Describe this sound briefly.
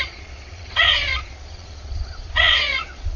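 Eastern gray squirrel crying over and over.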